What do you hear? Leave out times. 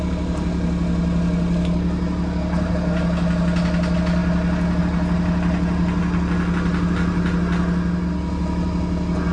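Mack boom truck's diesel engine running steadily to power the crane while a septic tank is lowered on its chain.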